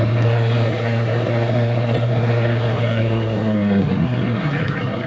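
A fishing boat's engine running steadily, its note shifting slightly about four seconds in.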